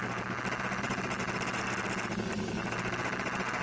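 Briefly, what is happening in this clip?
Motor scooter engine running as it rides through traffic, its note changing with the throttle several times, over a steady hiss of wind and road noise.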